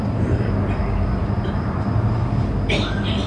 Marina Göcek, Turkey - 918b people leaving boats
As most of the boats are rented from Saturday to Saturday, this is the night when people start to move out - some of them early in the morning.
AB stereo recording (17cm) made with Sennheiser MKH 8020 on Sound Devices MixPre-6 II.